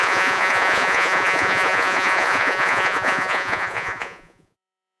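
Audience applauding, a dense patter of many hands clapping that fades out about four seconds in.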